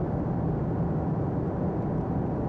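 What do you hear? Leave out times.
Steady cabin noise of a Boeing 737-300 at cruise, heard inside the cabin: the even rush of air along the fuselage over a low, constant hum from its CFM56-3 turbofan engines.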